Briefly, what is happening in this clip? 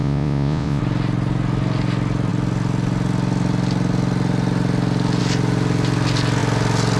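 Diesel engine of heavy paving equipment running steadily under load while millings are laid.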